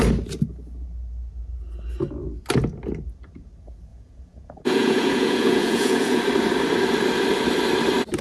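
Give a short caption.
Crockery being handled while coffee is made in a mug.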